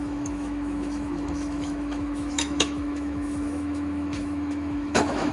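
Steel kitchen tongs and utensils clicking and clinking: two sharp clicks near the middle, then a quick cluster about four and a half seconds in. Under them runs a steady machine hum.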